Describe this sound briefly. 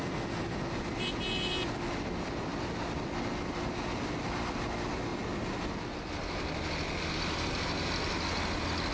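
Motorcycle running steadily at road speed.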